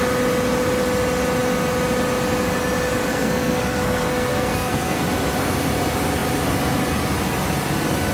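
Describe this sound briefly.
Horizontal hydraulic baler running.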